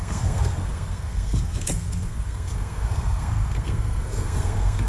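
Pliers working a spring hose clamp on the coolant hose at the thermostat housing, with a sharp metal click about two seconds in and a few lighter clicks, over a steady low rumble.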